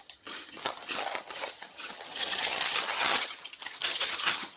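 A plastic cereal bag crinkling as it is lifted and tipped upside down, with many small crackles, loudest about two and a half to three and a half seconds in.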